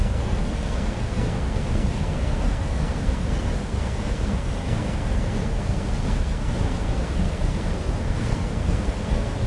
Gdańsk, Poland, at the old watermill
some waterfall at the old watermill
14 August, 11:40